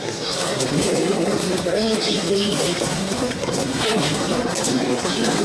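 Background murmur of distant voices, with birds calling.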